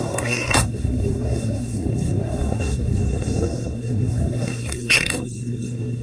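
Kitten purring steadily as her head is stroked, a contented purr, with one short rising meow just under half a second in. A brief sharp sound comes about four and a half seconds in.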